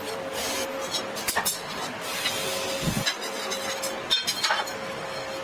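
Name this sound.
hammer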